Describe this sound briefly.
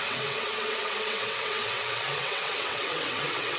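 Grated onion sizzling steadily in hot oil in an open pressure cooker on a low flame, being fried until lightly golden.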